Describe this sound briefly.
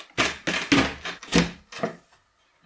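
Plywood chair parts knocking and thudding against each other as tenons are pushed into their mortises during assembly.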